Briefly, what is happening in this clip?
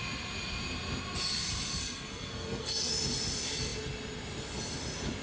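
Two coupled ES1 Lastochka (Siemens Desiro RUS) electric multiple units passing close by.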